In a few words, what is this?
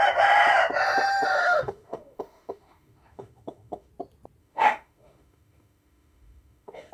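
rooster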